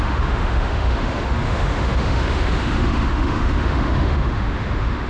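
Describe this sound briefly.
Road traffic noise: a steady low rumble, with vehicles swelling and fading past several times.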